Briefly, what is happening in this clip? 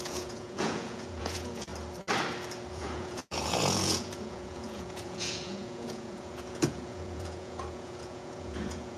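Steady hum of an automatic roll-fed bottle-labelling machine.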